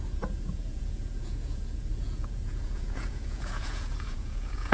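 Hand-fitting of a charge-pump cover into a Danfoss Series 90 hydraulic pump housing: faint metal scraping and rustling, then a single sharp click about four and a half seconds in as the part locks into place, over a low steady hum.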